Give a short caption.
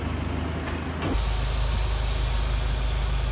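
Tractor engine running steadily.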